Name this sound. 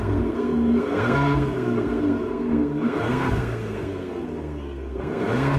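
car engine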